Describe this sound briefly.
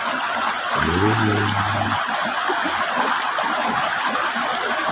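Rain-swollen muddy river rushing steadily, a constant noise of flowing water.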